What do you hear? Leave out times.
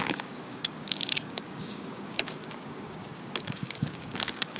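A plastic chip bag crinkling as it is handled.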